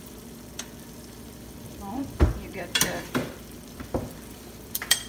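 Metal tongs stirring and scraping pasta in a stainless steel sauté pan, with several clinks against the pan and a dull knock about two seconds in.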